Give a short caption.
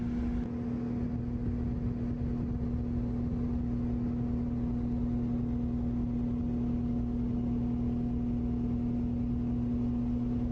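Idling transit bus engine.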